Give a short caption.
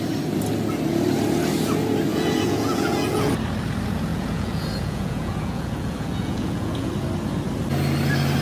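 Construction-site street sound in a run of short clips: heavy machinery engines running with a steady low hum, traffic and voices around them.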